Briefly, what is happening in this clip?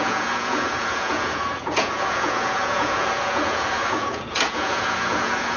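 Passap E8000 double-bed knitting machine with a motor drive knitting rows.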